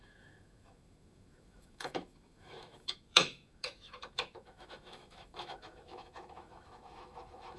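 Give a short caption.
Long screwdriver turning a screw out of the underside of a stringing machine's base. A few sharp metal clicks and taps.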